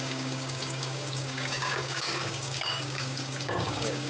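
Cashew nuts deep-frying in hot oil in a metal pot, sizzling steadily, while a metal slotted spoon stirs them and clinks against the pot a few times in the second half.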